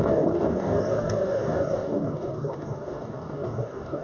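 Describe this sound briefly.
Scuba diver breathing through a regulator: a bubbling gurgle of exhaled air.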